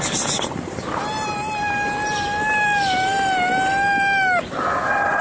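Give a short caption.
Street cat meowing for food: two long, drawn-out cries.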